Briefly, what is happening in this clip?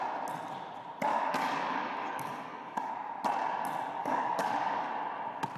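Racquetball rally: the ball cracking off racquets, the front wall and the floor in quick, irregular succession, each hit ringing on in the court's strong echo.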